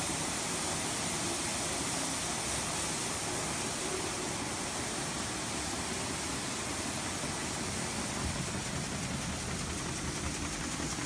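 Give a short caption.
Grain-handling machinery running steadily: a belt conveyor carrying grain, with its drive pulleys and belts, makes a loud, even mechanical noise.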